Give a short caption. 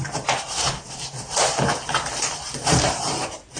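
Large cardboard shipping box being pulled open by hand: irregular scraping, tearing and rustling of cardboard and packing tape.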